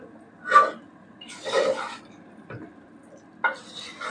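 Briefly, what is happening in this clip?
Wooden spoon stirring a large aluminium pot of thick, sticky dried-jujube (boroi) pickle: several irregular stirring strokes.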